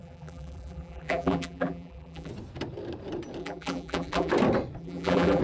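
Metal clinks and knocks from hands working at a small petrol engine's belt pulley and a red fan, with a louder, longer clatter near the end.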